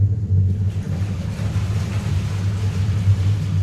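A steady low mechanical hum, like an engine running, with a hiss building over it from about a second in.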